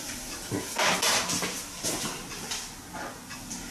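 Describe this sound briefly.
Kitchen dishes and utensils being handled.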